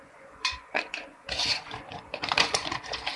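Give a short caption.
Wet slate pencils and bars clicking and crunching as they are handled: a few sharp clicks.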